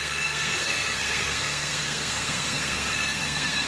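Engine of a tracked rice-transport machine running steadily as it drives across the stubble loaded with rice sacks, a constant engine drone with a steady high whine over it.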